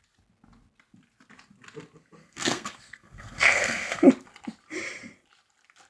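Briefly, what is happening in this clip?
A pit bull tearing and crinkling wrapping paper off a present with its teeth and paws, in several short bursts.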